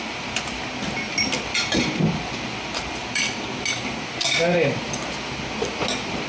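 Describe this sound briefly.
A metal spoon and fork clink and scrape against a ceramic plate during eating, in quick irregular clusters of clicks.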